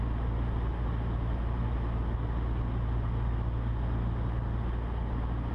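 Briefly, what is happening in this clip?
Cessna 152's four-cylinder Lycoming engine and propeller droning steadily in flight, heard from inside the cockpit cabin.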